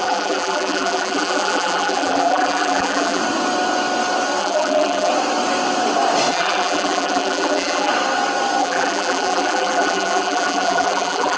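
Steady hissing machine noise of slaughterhouse processing equipment running, with a few faint steady hums underneath. A single short clank about six and a half seconds in.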